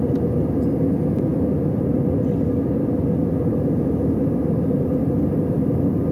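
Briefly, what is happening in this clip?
Jet airliner cabin noise in flight, heard from a window seat over the wing: a steady rumble of engines and airflow with a constant hum in it, unchanging throughout.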